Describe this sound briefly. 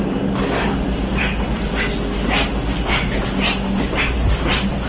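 Footsteps of a person walking through a house, evenly spaced.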